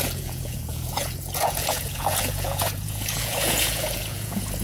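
Shovel prodding through broken ice and slush among dry reeds: sloshing, crunching and rustling, with a sharp knock about one and a half seconds in, over a steady low hum.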